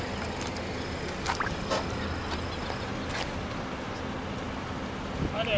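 Water gushing steadily out of an open lawn sprinkler riser into a flooded hole, flushing dirt from the line with the sprinkler internals removed. A few faint clicks over the running water.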